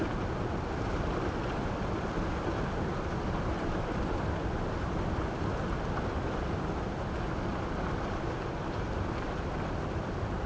Arset Ben Chebi, Marrakesch, Marokko - wind in palm trees
Marrakesh, garden Riad Denise Masson, wind in palm trees at night.
(Sony PCM D50)